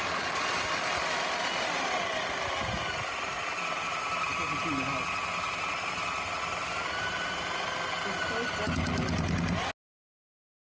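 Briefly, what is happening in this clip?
Harbor Freight portable bandsaw running and cutting into a 6061 aluminum round billet.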